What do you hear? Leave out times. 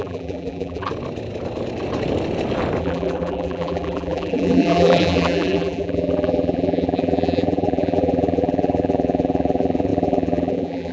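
Enduro dirt bike engines running on a dirt trail.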